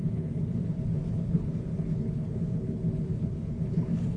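Steady low mechanical hum and rumble, with a few constant tones in it, like a fan or ventilation unit running.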